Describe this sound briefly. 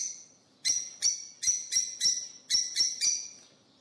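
Lovebirds chirping in rapid bursts of sharp, high chirps.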